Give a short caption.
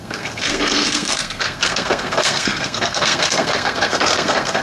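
Screwdriver turning out the screws of the plastic back case of a Sony CFS-W600 boombox: a run of sharp, irregular clicks and scrapes.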